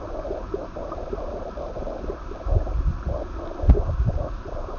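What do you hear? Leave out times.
Muffled underwater water noise picked up by a camera in its housing: a steady gurgling hiss.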